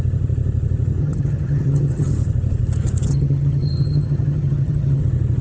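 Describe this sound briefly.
Yamaha MT-07's parallel-twin engine heard from the rider's seat, running at low revs in slow traffic.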